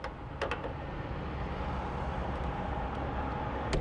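Braun Millennium Series wheelchair lift's hydraulic pump running steadily as the lift folds in, a constant hum over a low rumble. A few light knocks come early on, and a sharper one near the end.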